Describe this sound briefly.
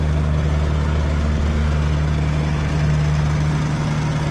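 Petrol plate compactor (whacker) running steadily as it compacts a bed of sharp sand, a loud, even engine drone with a low vibrating hum.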